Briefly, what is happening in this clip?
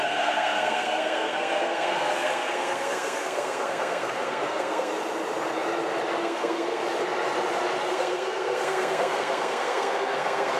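Saikyo Line E233 series electric train pulling away and accelerating.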